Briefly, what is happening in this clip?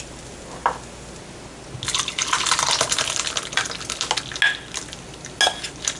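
Cooking sounds around a stainless steel pot of egg soup.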